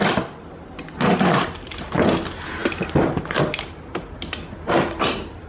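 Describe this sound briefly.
A large cardboard appliance box being handled: irregular scrapes, rubs and knocks as it is turned over and set down on a tiled floor.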